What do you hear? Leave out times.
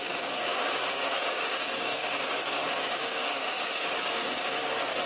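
Handheld gas torches hissing briefly.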